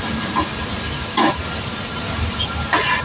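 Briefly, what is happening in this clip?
Hand screwdriver clicking and ticking against the screws of a welding machine's sheet-metal case as they are undone.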